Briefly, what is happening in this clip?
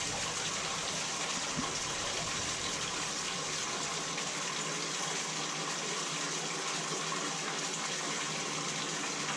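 Water gushing at full line pressure out of an open shower valve body, with the cartridge removed, through a blow tube into a bathtub, flushing debris out of the supply lines.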